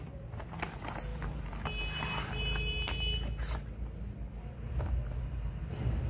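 Cardboard box and clear plastic tray of a power bank being handled and opened: scattered clicks, knocks and rubbing, with a steady high tone lasting about a second and a half near the middle.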